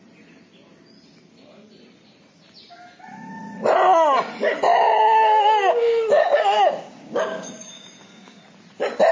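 Dogs barking and yelping: after a quiet start, a run of loud high-pitched calls begins about three and a half seconds in, and shorter barks come again near the end.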